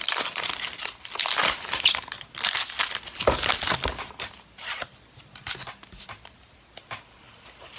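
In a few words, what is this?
booster pack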